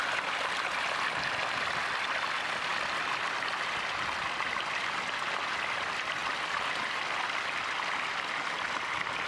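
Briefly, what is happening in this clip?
Water from a small man-made backyard waterfall splashing and gurgling over rocks in a steady rush.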